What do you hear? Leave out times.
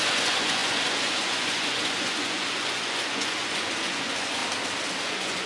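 HO-scale model trains rolling along the layout's track.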